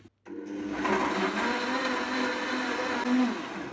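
Countertop blender puréeing cooked vegetable soup. The motor starts a moment in, runs up to speed and holds steady for about three seconds, then winds down near the end.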